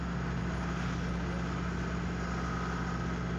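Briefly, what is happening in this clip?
Air-cooled Deutz diesel engine of an Otokar M-2000 bus, heard loud from inside the bus as it runs. Its note steps up and down several times.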